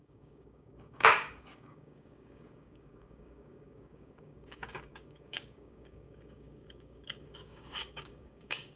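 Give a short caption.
Vegetable peeler scraping the skin off a pear in short strokes.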